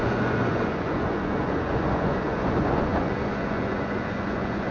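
Motorcycle engine running while riding at low speed, a steady hum with road and air noise; the engine note shifts a little about a second in and again near three seconds in.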